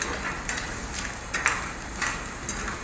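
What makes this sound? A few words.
frying pan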